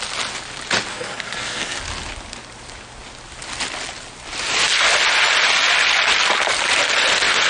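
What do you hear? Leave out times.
Bagged ice cubes poured from plastic bags into a water-filled tub, a rushing clatter and splash.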